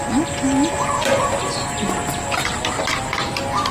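Metal spoon tapping and scraping in a plastic cup as milk is stirred: one sharp tap about a second in, then a run of quick light clicks. A faint steady hum underneath.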